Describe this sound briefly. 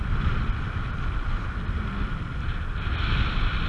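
Wind rushing over the microphone in paraglider flight, a fluttering low rumble throughout.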